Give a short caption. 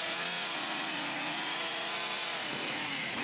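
Husqvarna 550 XP Mark II chainsaw, a 50 cc two-stroke, cutting sawmill slabs into firewood lengths. Its engine pitch rises and falls over and over as the chain goes into and comes out of each cut.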